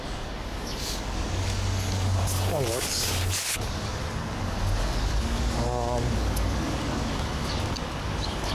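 City street traffic: a steady low rumble of passing vehicles, with a short rush of noise about two and a half to three and a half seconds in and a couple of brief voice sounds.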